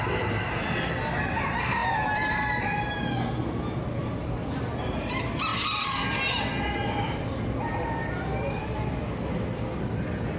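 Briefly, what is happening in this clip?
Roosters crowing.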